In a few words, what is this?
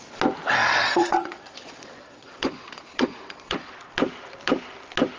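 axe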